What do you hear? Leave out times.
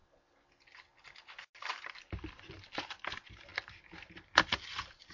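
Plastic wrapping on a Pokémon trading-card pack being torn and crinkled open.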